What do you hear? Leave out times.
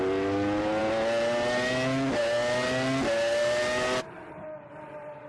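Red Bull Formula One showcar's V8 engine accelerating away through a quick series of upshifts, the pitch climbing and dropping back at each gear change.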